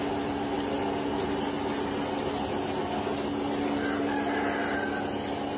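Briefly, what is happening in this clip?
Milking machine vacuum pump running with a steady hum while transparent-can units milk cows.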